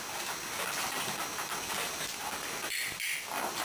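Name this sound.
clicker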